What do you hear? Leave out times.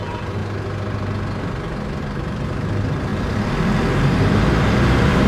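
City bus diesel engine heard from inside the cabin, running steadily at a low idle-like hum.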